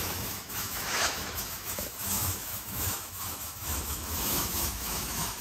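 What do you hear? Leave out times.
Paint roller rolling paint onto a wall in repeated up-and-down strokes: a faint, soft rubbing hiss that swells and fades with each stroke.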